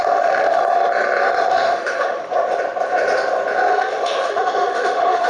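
Hail and heavy rain pelting down, a dense, steady stream of small hits.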